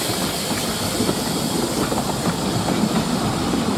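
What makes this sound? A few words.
steam locomotive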